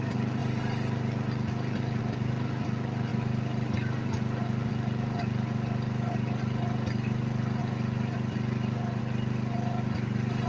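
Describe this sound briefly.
Champion 196cc single-cylinder four-stroke petrol engine (a Honda GX copy) on a pressure washer starting.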